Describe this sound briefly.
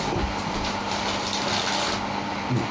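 Siemens Siwamat iQ front-loading washing machine running: a steady hiss over a low hum, with a few light knocks and clicks.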